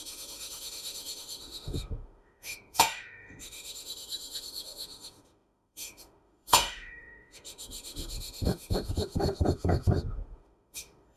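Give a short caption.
Valve lapping by hand: an intake valve is spun back and forth on its seat in a Porsche 912E Type 4 aluminium cylinder head with lapping compound, giving bouts of gritty grinding. The grind is fairly even, which is taken as the sign that the valve is seating properly.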